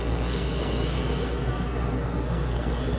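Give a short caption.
Skate-sharpening machine running with a steady motor hum.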